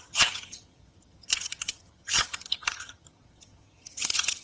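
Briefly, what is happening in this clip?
Hardened modelling clay of a fake avocado cracking and crunching as hands squeeze and tear it apart.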